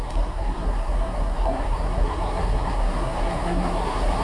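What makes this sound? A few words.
train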